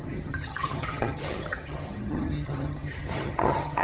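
Drinking glasses and a vacuum flask handled on a tabletop, with two sharp knocks a moment apart about three seconds in as the flask is grabbed.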